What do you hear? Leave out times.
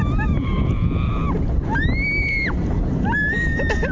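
Riders on a bobsled roller coaster screaming: several long, high, held shrieks one after another over the steady low rumble of the ride running along its track.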